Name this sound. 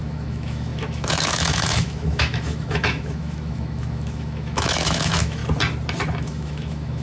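playing cards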